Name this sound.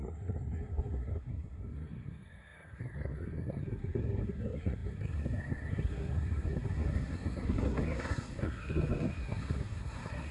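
RC helicopter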